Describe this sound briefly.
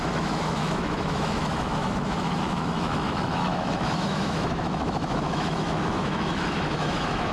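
Helicopter running: a loud, steady rotor and engine noise with no let-up.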